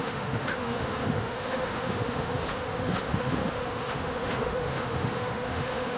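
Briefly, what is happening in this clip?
A honey bee swarm buzzing steadily, a dense hum of many bees disturbed as they are handled out of a wall cavity, with a couple of brief bumps from the handling.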